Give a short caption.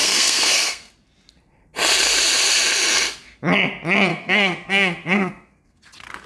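A page of a picture book turning.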